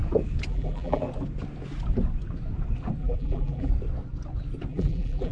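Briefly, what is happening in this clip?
Yamaha 115 outboard running slowly at trolling speed, a steady low drone, with water against the hull and a few light clicks and knocks.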